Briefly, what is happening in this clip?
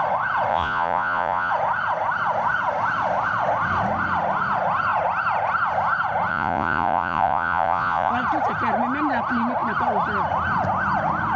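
A siren warbling fast and steadily.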